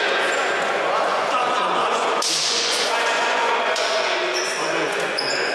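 Indistinct voices of players and spectators echoing in a large gymnasium. A single sharp knock comes about two and a half seconds in, and short high squeaks come near the end.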